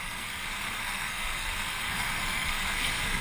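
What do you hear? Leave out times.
Wind rushing over a helmet-mounted camera's microphone on a mountain bike descending a steep grassy hill, with rumbling from the tyres over the rough ground.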